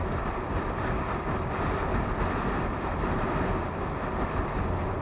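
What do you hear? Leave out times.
Small motorcycle running steadily at road speed, mixed with wind rushing over a helmet-mounted action camera.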